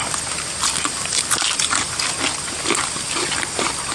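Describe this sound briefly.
Several people eating with their hands, chewing and biting crispy flour-battered fried tilapia and raw vegetables such as cucumber, with many short sharp crunches scattered throughout.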